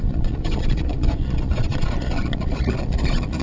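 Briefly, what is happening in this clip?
Inside a vehicle rolling slowly along a gravel lane.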